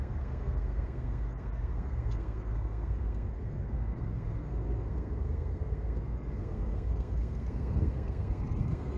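Outdoor city street ambience: a steady low rumble of traffic, with a faint steady high tone over it.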